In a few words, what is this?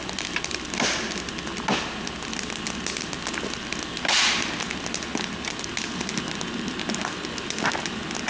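branches snapping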